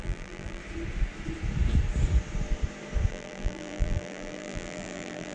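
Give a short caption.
Handling noise of a handheld camera being moved around.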